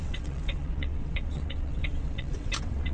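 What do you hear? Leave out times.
Steady diesel engine and road rumble inside a Volvo truck's cab while driving.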